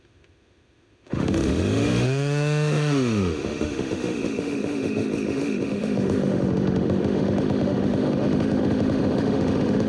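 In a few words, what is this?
chainsaw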